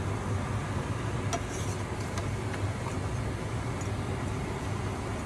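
Kitchen extractor fan running with a steady low drone. A few light clicks of the spatula against the pan come about one and two seconds in.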